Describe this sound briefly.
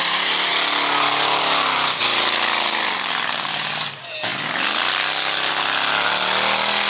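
Race car engines on a dirt oval, revving up and down as the cars circle the track.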